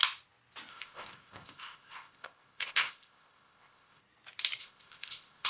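Plastic pieces of a toy lightsaber hilt clicking and knocking as they are handled and fitted together: a scatter of short sharp clicks, the loudest about three seconds in and in the last second and a half.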